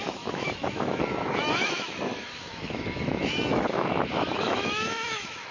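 Small nitro engine of a Tamiya TNX 5.2 RC truck running under load, a high-pitched buzz that rises and falls again and again as the throttle is worked.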